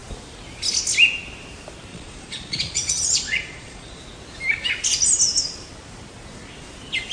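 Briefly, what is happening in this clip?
Black-capped chickadee calling.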